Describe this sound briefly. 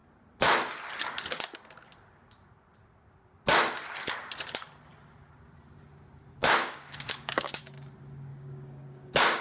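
Henry Classic lever-action .22 rifle firing .22 Long Rifle rounds.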